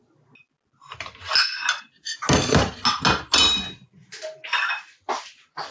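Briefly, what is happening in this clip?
Ceramic plates being handled and set down on a stainless-steel kitchen counter: a series of sharp knocks and clinks.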